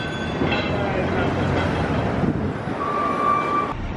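Loud, steady city street traffic rumble, with a single steady high squeal about three seconds in that lasts under a second.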